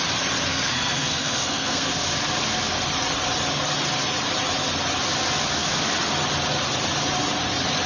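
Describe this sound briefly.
Automatic stainless-steel hinge polishing machine running.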